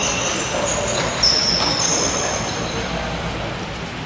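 Basketball shoes squeaking on a hardwood gym floor: a string of short, high squeaks, most of them in the first three seconds, over a background murmur of voices.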